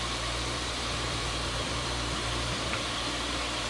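Old three-phase pedestal grinder/polisher motor running steadily with a buffing wheel on the arbor, giving an even hum. The once locked-up arbor now spins smoothly with no vibration, and the machine sounds good.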